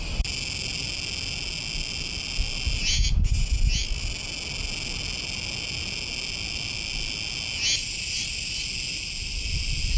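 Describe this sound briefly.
Cicadas singing in the trees: a steady, high, buzzing drone made of several pitches at once, with a few short brighter pulses now and then.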